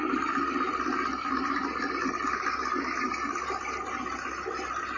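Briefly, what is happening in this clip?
Tractor-mounted chain trencher at work: the tractor engine drives the digging chain as it cuts a trench and throws out soil, making a steady rushing noise.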